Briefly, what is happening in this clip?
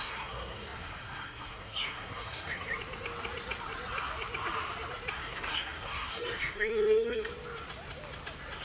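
Wild soundscape of calling birds and other animals.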